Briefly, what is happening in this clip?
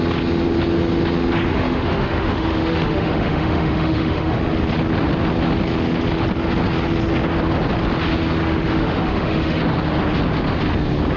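Yamaha underbone motorcycle's single-cylinder engine held at high, nearly steady revs while riding at speed, with wind rushing over the microphone.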